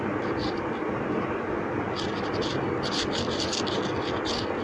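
A run of quick, light scratches on a phone touchscreen as a line is drawn on it with the annotation pen, mostly in the second half, over a steady low hiss.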